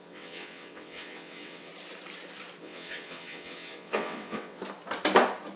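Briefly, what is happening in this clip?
Wire whisk beating cake batter by hand in a bowl: steady clinking and scraping of the wires against the bowl. A few sharper knocks stand out.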